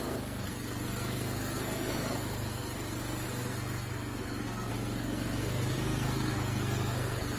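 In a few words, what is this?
engine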